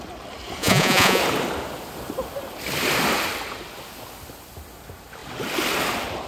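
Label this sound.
ocean waves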